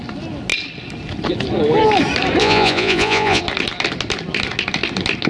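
A baseball bat hits a pitched ball with one sharp hit about half a second in. Voices then shout, with scattered clapping, as the ball is put in play.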